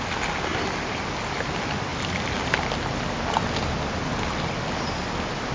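Water poured from a small camping pot into a freeze-dried meal pouch: a steady trickle, with a few light clicks.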